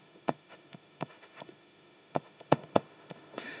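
Stylus tip tapping and clicking on an iPad's glass screen while handwriting a short label: a string of irregular light clicks.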